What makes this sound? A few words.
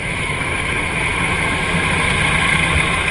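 tractor engine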